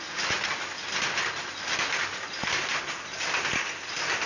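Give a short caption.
Power loom running and weaving, an even, repeating mechanical clatter that keeps up without a break.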